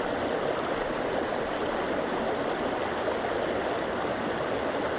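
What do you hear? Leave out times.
River water running steadily over rocks, an even, unbroken rush.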